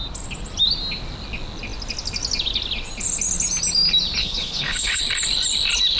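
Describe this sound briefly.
Birds chirping in quick series.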